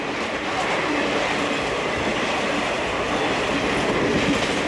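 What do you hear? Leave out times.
Ernakulam–Patna Superfast Express passenger coaches rushing past at speed: a loud, steady rumble and clatter of wheels on the rails.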